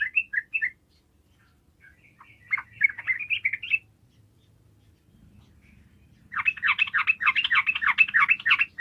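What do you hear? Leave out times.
Yellow-vented bulbul (trucukan) singing in six bouts of rapid chattering notes.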